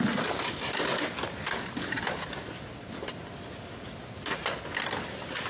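Irregular clicks, taps and rustles of handling gear and moving about, bunched near the start and again in the last second and a half, with a quieter stretch between.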